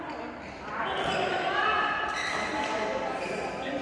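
Indistinct voices chattering in a large, echoing sports hall, with a single sharp hit about two seconds in.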